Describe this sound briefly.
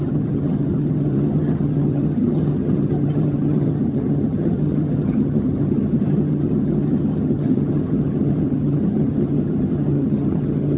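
Steady roar heard inside the cabin of a Boeing 767-300ER rolling out on the runway after touchdown with its spoilers raised. The sound is engine, airflow and wheel noise as the airliner slows.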